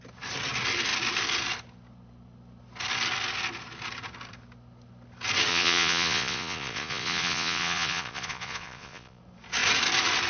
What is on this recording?
Sound effects > Objects / House appliances
Lazy Susan Revolving Tray
This is a "Lazy Susan" revolving tray or spinning platter. Standard kitchen device being spun around.
domestic-sounds, kitchen, platter